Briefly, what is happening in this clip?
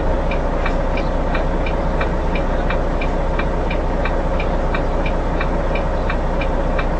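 A car's indicator relay ticking in a steady, even rhythm over the engine idling while the car stands still.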